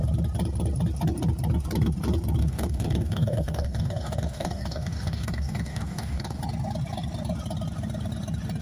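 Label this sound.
motorcycle engine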